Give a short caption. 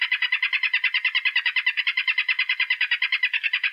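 Golden poison frog (Phyllobates terribilis) calling.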